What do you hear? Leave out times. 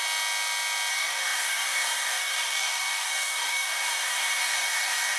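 Metal lathe running while turning a small carbon steel punch tip: a steady machine whine made of many fixed tones.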